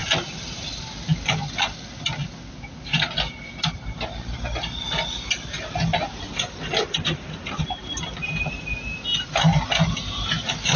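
JCB backhoe loader's bucket dragging through crushed stone, the stones clattering and knocking in many quick irregular clicks, with the machine's diesel engine running low underneath.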